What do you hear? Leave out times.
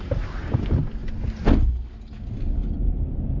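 A few sharp knocks and clicks from doors and keys.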